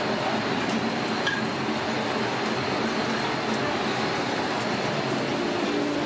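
Steady roar of a commercial gas rotisserie broiler's open burners and kitchen exhaust, with a few faint clicks.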